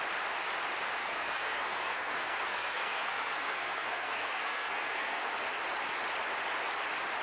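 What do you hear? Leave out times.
A large audience applauding steadily in a standing ovation.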